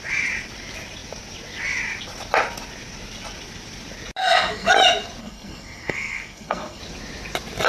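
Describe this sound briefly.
Serrated kitchen knife cutting karonda berries in half on a wooden chopping board.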